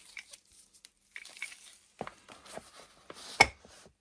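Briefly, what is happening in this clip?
Metal tool being handled and worked, most likely the restored pipe cutter: irregular light clicks and scrapes.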